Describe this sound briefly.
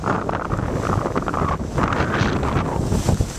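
Wind buffeting the microphone of a hand-held camera as the filmer skis downhill, gusting loud and uneven, with skis scraping on the snow.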